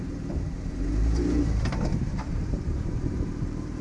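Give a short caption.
Jeep Wrangler engine revving in three or so surges as the Jeep crawls up granite rock ledges, its pitch rising and falling with the throttle. A few sharp knocks come through over the engine.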